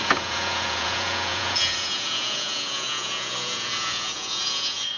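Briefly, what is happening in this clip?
Light handling knocks.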